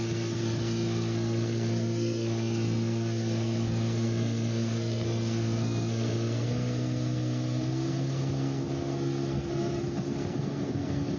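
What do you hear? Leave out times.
Small motorboat's engine running steadily under way.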